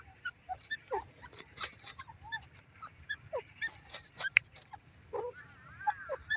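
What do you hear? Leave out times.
Grey francolin's soft, short contact calls.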